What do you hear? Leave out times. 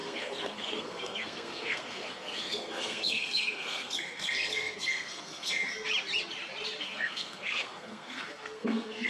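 Birds chirping and calling, many short overlapping calls going on throughout.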